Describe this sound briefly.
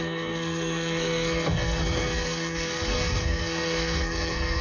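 Electric diesel transfer pump on a truck-bed slip tank running steadily with a hum, fuelling a truck through a hose.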